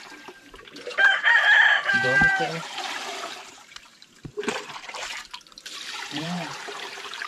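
A rooster crows once, about a second in, for a second and a half; it is the loudest sound. Water splashes and pours around it as a plastic jug scoops water in a shallow pond, with a couple of dull knocks.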